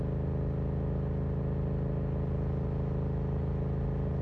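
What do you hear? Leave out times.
2018 Yamaha MT-07's 689 cc parallel-twin engine running through an Akrapovic carbon Racing Line full exhaust with the dB killer removed, cruising at steady part throttle in third gear.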